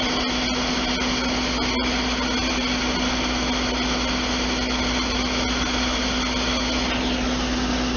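Hot air rework station blowing a steady hiss of air with a low hum while a chip is reflowed into place. About seven seconds in, the sound changes with a brief falling whine.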